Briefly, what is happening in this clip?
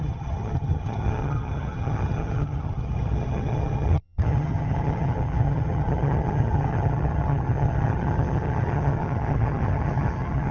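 Electric light-rail tram running along its track through a fountain channel, its motors giving faint whining tones that glide in pitch over the steady rush of running water.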